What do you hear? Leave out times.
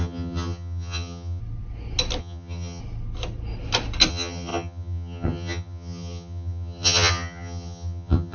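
Scattered metallic clicks, clinks and knocks as the compound rest is set back onto a Sheldon lathe's cross slide and fastened down with a hand tool.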